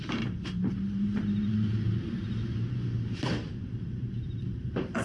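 A low steady drone with two held low tones, broken by a few short sharp swishes or clicks, the loudest about three seconds in.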